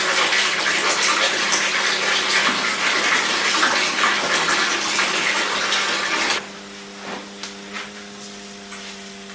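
Water running into a bathtub as it fills, a steady rush that cuts off suddenly about six and a half seconds in. A quiet steady hum is left after it.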